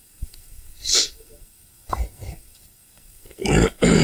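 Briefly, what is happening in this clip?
A man breathing and sniffing close to the microphone: a few short breaths.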